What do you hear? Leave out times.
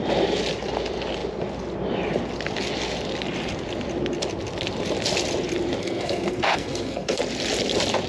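Mountain bike moving over a dirt trail strewn with dry leaves and twigs: continual crackling and snapping under the knobby tyres, with many sharp clicks and rattles from the bike.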